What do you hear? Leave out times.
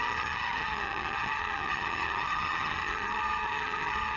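Onboard engine of a small open-wheel dirt-track race car running hard at racing speed.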